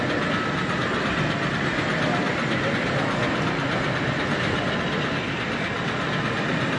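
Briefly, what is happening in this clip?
O gauge model tram running on its layout track amid a steady hubbub of exhibition-hall noise.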